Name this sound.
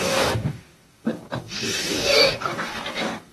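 drawer slide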